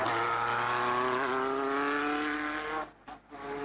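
Formula 3 racing car's four-cylinder engine accelerating hard at high revs, its pitch rising steadily. The sound drops out briefly about three seconds in, then returns still climbing.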